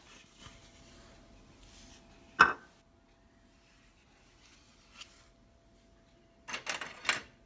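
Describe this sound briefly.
Kitchen utensils and containers handled on a countertop: scattered clicks, knocks and light scraping.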